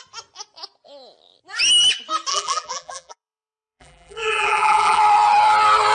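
Squealing laughter: a high shriek followed by a quick run of 'ha-ha' pulses, heard twice. After a short silence comes a long, steady, shrill held cry, like a scream.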